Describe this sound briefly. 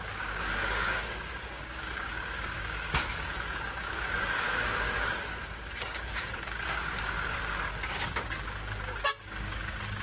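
Engine of a Hoa Mai dump truck running steadily while it tips a load of soil with its bed raised. There are a few sharp knocks.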